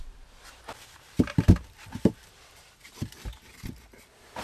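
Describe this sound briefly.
Wooden knocks and thuds as short logs are set down on a log floor and shifted into place, irregular.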